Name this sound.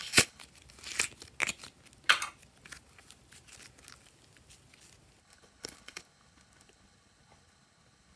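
plastic packaging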